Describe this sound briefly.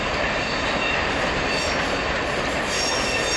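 Electric multiple unit running slowly over the points into the platform: a steady rumble of wheels on rail with thin, intermittent wheel squeal.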